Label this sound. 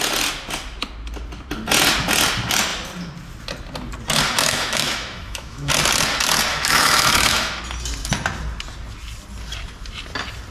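packaging and tools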